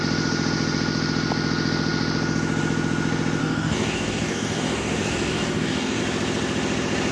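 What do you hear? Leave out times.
Diesel engine running steadily at constant speed.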